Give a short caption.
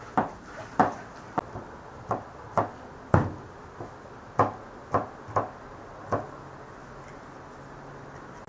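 Kitchen knife chopping on a cutting board.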